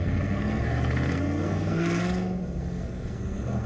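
Cabin sound of a BMW M3 Competition xDrive's twin-turbo inline-six, fitted with aftermarket downpipes and intakes, running under way with road noise. Its pitch climbs slightly, then changes about two and a half seconds in.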